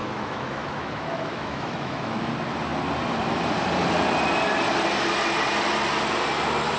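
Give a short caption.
Articulated Marcopolo Gran Viale bus driving past.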